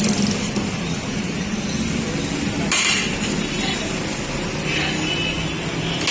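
Two sharp metal clanks from serving pulao out of a large metal cooking pot, about three seconds apart, over steady background noise.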